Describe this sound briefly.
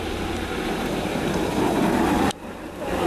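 Steady outdoor noise with a low wind rumble on the microphone.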